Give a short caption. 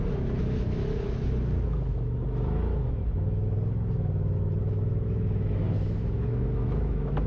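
Off-road vehicle engine running on the trail, its pitch rising and falling again and again as it revs.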